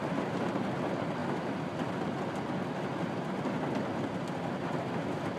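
Steady hiss inside a car driving in the rain: tyres on the wet road and rain on the car's roof and windshield.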